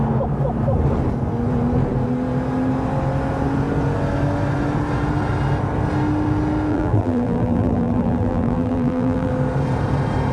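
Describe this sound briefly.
BMW M135i race car's N55 turbocharged straight-six, heard from inside the cabin, pulling hard under full throttle.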